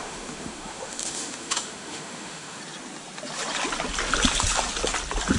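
Water of a shallow trout stream running over a rocky bed. From about three and a half seconds in, short knocks and rustling grow louder over the water.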